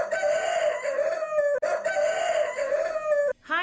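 A rooster crowing cock-a-doodle-doo twice in a row, each crow long and drawn out at about a second and a half.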